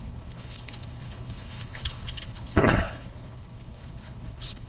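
Light clicks and taps of plastic parts on a small electric spinning wheel's frame as the tension components are slid along it, with one louder knock about three seconds in.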